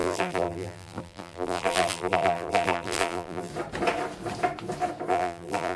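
Plastic bag and paper wrapping being handled and crinkled as a package is unwrapped, with a dense run of sharp crackles from about two seconds in.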